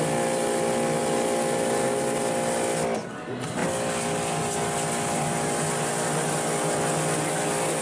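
Bosch AQT 45-14 X electric pressure washer running: its motor and pump give a loud, steady whine under the hiss of the 140-bar water jet. The sound cuts out briefly about two and a half seconds in and starts again about half a second later.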